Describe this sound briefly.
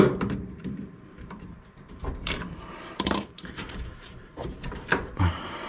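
Pliers and hands working the hose clamps and plastic drain hoses off a gas furnace's condensate trap: irregular clicks, knocks and plastic rattles.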